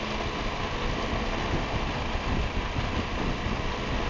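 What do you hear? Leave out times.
Triumph Tiger 1200 GT Explorer's three-cylinder engine running at a steady cruise under continuous wind rush on the microphone.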